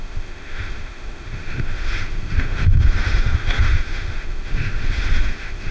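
Wind buffeting the GoPro Hero 3's microphone during a downhill ski run, with the hiss and scrape of skis sliding on packed snow; it grows louder about one and a half seconds in.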